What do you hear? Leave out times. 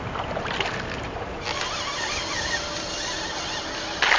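Water sloshing and lapping against a bass boat's hull.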